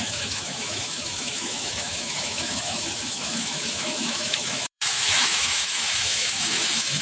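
Tempe and salted fish in chili sauce simmering in a frying pan on a gas flame: a steady bubbling hiss. The sauce is cooking down so the spices soak in. The sound drops out for a moment a little past halfway, then returns slightly louder.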